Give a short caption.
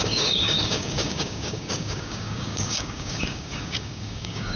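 Eurasian badger feeding on peanuts with its snout at the microphone: faint rustling.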